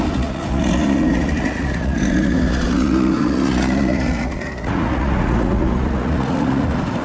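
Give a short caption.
Modified car engines revving as cars pull away.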